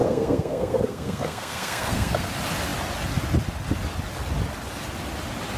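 Sea waves breaking and washing up a pebble beach, with a swell of surf hiss about two to three seconds in. Wind buffets the microphone with low rumbles, strongest at the start.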